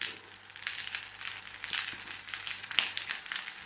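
Fried rice sizzling and crackling in a hot non-stick pan as juicy chopped pineapple is tipped in, a dense run of pops that is loudest about three seconds in.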